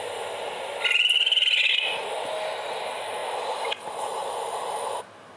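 Animal call of Google's 3D AR raccoon played back from a phone recording: a steady hiss, with a short high wavering chitter about half a second in that lasts about a second. The hiss drops away near the end.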